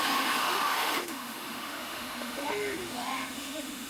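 Garden hose spraying water onto a car's body: a hiss that starts suddenly just after the start, loudest for about the first second, then runs on steadier and softer.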